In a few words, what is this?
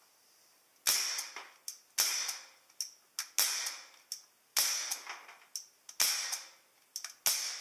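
air rifle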